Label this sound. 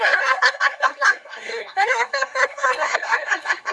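laughter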